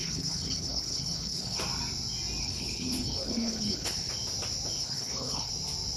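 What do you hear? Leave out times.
Knife cutting raw meat on a thick wooden chopping block, with scattered sharp knocks of the blade on the wood, over a steady high chirring of insects.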